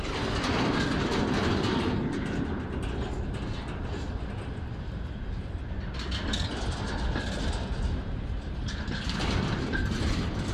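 Freight train wagons rolling past close by: steel wheels rumbling and clacking over the rail joints, louder about a second in and again near the end.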